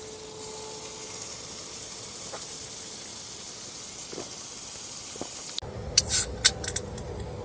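Pork belly sizzling on a grill pan over a portable gas stove, a steady hiss. About five and a half seconds in it gives way to a low rumble and a few sharp clicks and knocks.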